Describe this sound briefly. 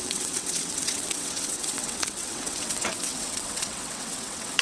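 Egg and shredded-ham patties sizzling steadily on a flat-top steel griddle, with a few sharp clicks and scrapes of a slotted metal spatula.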